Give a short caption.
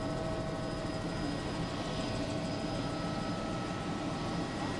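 Helicopter in flight heard from inside the cockpit: loud, steady engine and rotor noise, a low rumble with a steady high whine over it.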